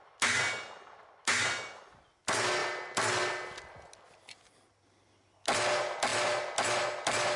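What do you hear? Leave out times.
Gunshots from a 9mm GS17, a Glock 17 pistol fitted with a stock as a short-barreled rifle.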